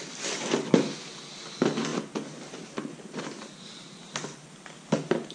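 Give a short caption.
Tissue paper crinkling and rustling in irregular bursts as it is pulled out of a cardboard shoebox, with a few soft knocks from handling the box.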